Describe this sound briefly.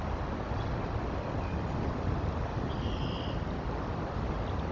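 Steady wind buffeting the outdoor nest-cam microphone, mixed with the hiss of rain and running water.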